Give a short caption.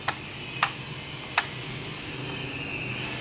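Small toy remote-control helicopter's electric motor and rotors whirring in flight, growing steadily louder as it comes nearer.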